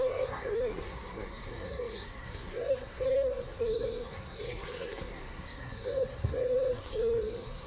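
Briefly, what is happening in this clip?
Woodland birds calling: thin, high songbird notes and quick falling whistles throughout.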